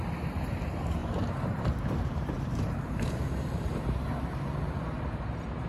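Steady low rumble of wind on the microphone and street traffic, with a few faint scattered clicks.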